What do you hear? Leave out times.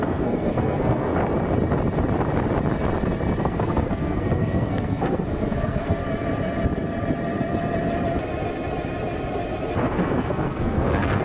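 Steady road-vehicle running noise.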